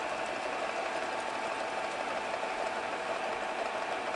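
Small pulley-driven bench-top mechanism running, its wheels spinning and mechanical revolution counter turning, making a steady mechanical noise at an even level.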